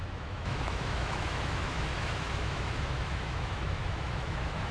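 Steady seaside noise of surf washing on a rocky shore, with wind rumbling on the microphone; the hiss steps up about half a second in.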